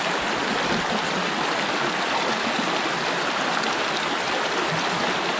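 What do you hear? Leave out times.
Small, shallow rocky brook running steadily, water splashing over stones in a little riffle.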